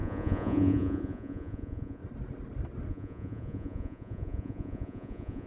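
Motor vehicle noise swelling to a peak about half a second in and then dying away, followed by a steady low engine rumble.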